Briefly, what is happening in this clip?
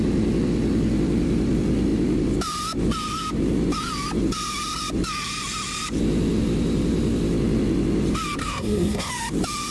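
Handheld air-powered rotary tool running in bursts as it carves a wooden board.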